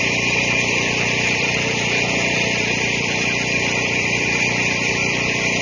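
Steady engine noise running evenly throughout, with no change in pitch or level.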